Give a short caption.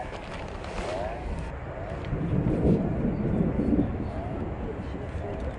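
Outdoor ambience with a few sharp clicks and knocks.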